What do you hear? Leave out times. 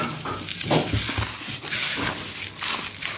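Dry puffed rice and chanachur being stirred and tossed by hand in a bowl: a continuous rustling, crackling hiss with scattered small clicks.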